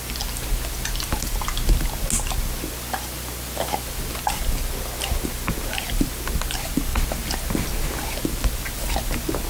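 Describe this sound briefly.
Treeing Walker Coonhound chewing Skittles candy.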